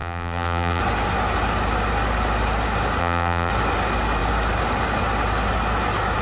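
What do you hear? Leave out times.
Engines driving a sand barge's pumps run steadily under the rush of water and sand slurry from the pump hoses.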